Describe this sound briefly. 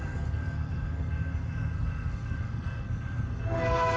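Diesel freight locomotive's air horn sounding a chord for a grade crossing.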